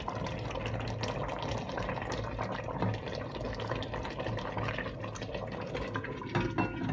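Chicken curry bubbling and spitting in a pot on high heat as a wooden spoon stirs it. A glass lid is set on with a few knocks near the end.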